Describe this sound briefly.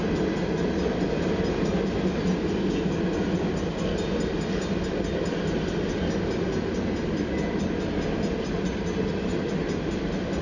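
Empty covered hopper cars of a long freight train rolling past: a steady, loud rumble of steel wheels on the rails.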